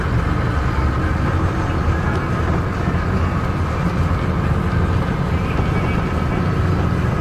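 Car driving on a paved road, heard from inside the cabin: a steady engine and tyre rumble with a faint, thin whine above it.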